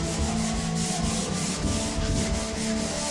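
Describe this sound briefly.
Drywall being hand-sanded with a sanding block.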